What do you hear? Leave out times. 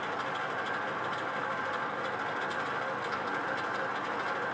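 Metal lathe running under power, its chuck and gearing giving a steady, even whir, while a threading tool takes a light scratch cut on the workpiece.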